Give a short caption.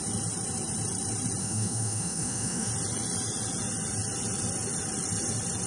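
50W fiber laser engraving a metal belt buckle: a steady high hiss and buzz as the beam ablates the metal and throws sparks, with a faint steady hum beneath.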